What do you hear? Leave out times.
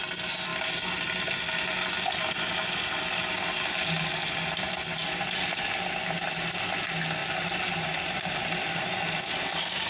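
Marinated boneless chicken pieces sizzling as they go one by one into a little hot oil in a frying pan for shallow frying.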